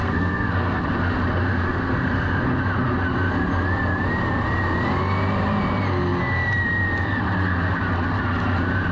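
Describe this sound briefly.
Dirt-track race car's V8 engine running hard on the track, heard loud from inside the cockpit, its pitch rising and falling with the throttle through the laps.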